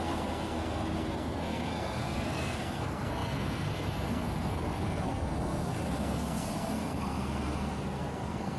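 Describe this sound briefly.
Diesel city buses driving past, engines running as they pull away, over street traffic noise.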